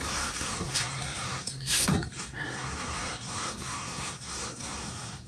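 Hand-smearing of wet mud plaster, a repeated rubbing and scraping as it is spread over a wall or clay hearth, with a sharp knock about one and a half seconds in.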